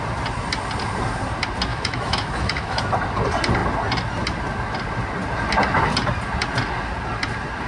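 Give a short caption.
Kintetsu 1620-series electric train heard from inside the car while running, a steady rumble of wheels on rail with frequent sharp clicks and rattles.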